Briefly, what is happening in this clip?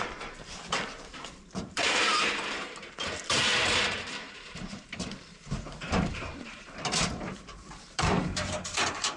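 Handling noises.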